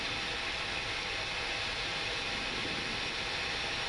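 Steady flight-deck noise of a Boeing 737-800 on final approach: an even hiss of airflow mixed with engine sound, unchanging throughout.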